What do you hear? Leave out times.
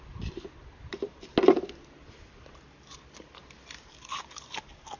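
Crisp taranome (angelica tree shoot) tempura being bitten and chewed.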